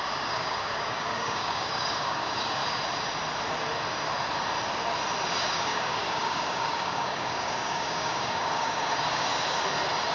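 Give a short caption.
Airliner jet engines running at low power.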